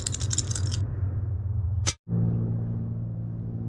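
Eight two-sided plastic counters dropped onto a glass tabletop, clattering for about a second, then one more click about two seconds in. A steady low rumble runs underneath.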